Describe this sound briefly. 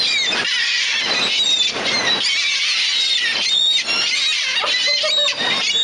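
A flock of gulls hovering close overhead, crowding in to be fed, with many high, overlapping calls at once.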